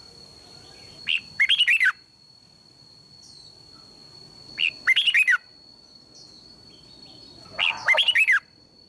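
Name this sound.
bulbul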